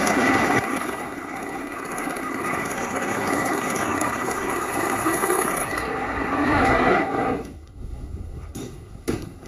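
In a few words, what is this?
lathe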